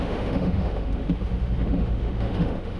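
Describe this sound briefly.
Rain falling on a car's roof and windshield, heard from inside the moving car over a low rumble of engine and tyres on the wet road.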